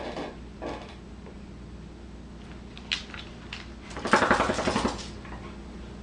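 A corgi's claws clicking on a hardwood floor as it walks onto a mat. About four seconds in there is a louder burst of rapid clicking and rattling that lasts about a second.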